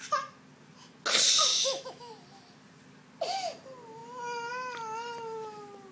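A baby's voice: short squeals, a loud breathy burst, then one long wavering cry of about two seconds that slowly falls in pitch near the end.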